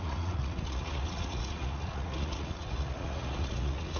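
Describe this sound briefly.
A BMX rolling fast down a dry dirt trail: tyre rumble and the bike rattling over bumps and loose stones in many small ticks, under steady wind rush on the camera microphone.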